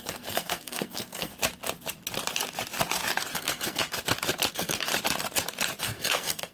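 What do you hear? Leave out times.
A folded sheet of paper being creased and worked open into a paper fortune teller by hand.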